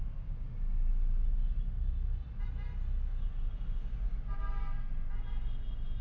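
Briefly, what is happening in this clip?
City street traffic with a steady low engine and road rumble of motorbikes and cars, and short vehicle horn honks sounding several times.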